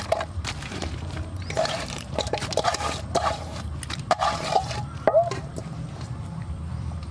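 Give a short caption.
Chopped banana flower pieces tipped from a metal bowl into an aluminium wok, clattering and knocking against the metal, with the bowl clinking on the rim.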